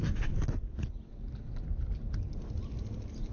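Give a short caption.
Wind rumbling on the microphone.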